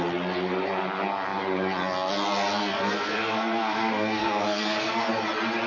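Stunt motorcycle engine running at steady high revs while riding around the vertical wooden wall of a well of death, its pitch rising and falling slightly with each lap.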